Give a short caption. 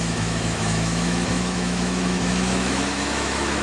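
Freshly rebuilt Mazda 12A two-rotor rotary engine of an '84 RX-7 idling steadily on the choke as it warms up, heard from the driver's seat.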